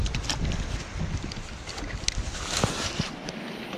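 Wind buffeting the microphone as a steady low rumble, with a few light clicks and taps from a spinning rod and reel being handled during a cast.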